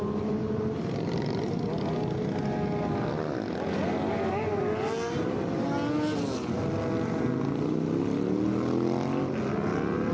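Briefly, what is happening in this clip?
Engines of several cars and motorcycles revving and accelerating at once, their notes rising and overlapping without a break.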